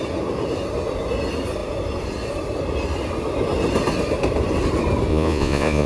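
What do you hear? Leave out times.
BNSF intermodal freight train's cars rolling past at speed.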